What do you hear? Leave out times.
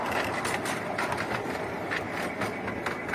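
Miniature railway train rolling on 5-inch gauge track: the steel wheels click and rattle over the rail joints at an uneven rhythm over a steady rolling noise.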